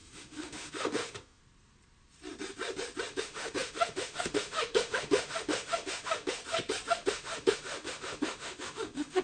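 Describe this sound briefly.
Small hacksaw cutting through thin MDF board with quick back-and-forth strokes. It saws in four spells with brief pauses between them, and the last spell is the longest and loudest.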